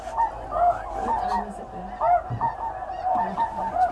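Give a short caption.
A large flock of snow geese calling, a dense chorus of honks that runs on throughout.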